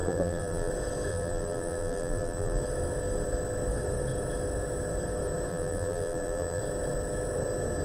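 Steady electrical hum with several fixed tones, including a faint high whine, over low background hiss.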